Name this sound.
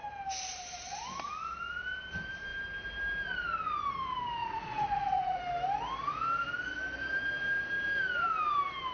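siren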